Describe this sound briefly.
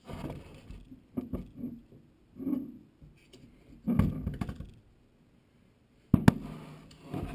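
Metal parts of a disassembled Doerr electric motor being handled on a wooden workbench: a run of knocks, clunks and short scrapes as the housing, end bell and rotor are turned over, shifted and set down.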